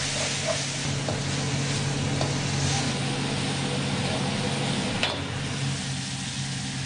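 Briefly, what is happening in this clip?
Tomato and green pepper stir-frying in an iron wok over a gas burner: steady sizzling, with a metal ladle scraping and clacking against the wok.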